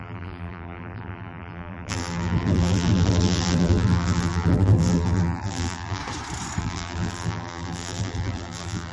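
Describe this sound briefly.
Street traffic going by.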